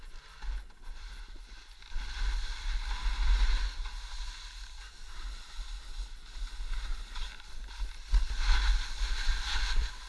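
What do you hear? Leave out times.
Wind rumbling on an action camera's microphone while riding down a snow slope, with the hiss and scrape of sliding over crusty snow that swells and fades in waves. A few sharp knocks come from jolts over bumps.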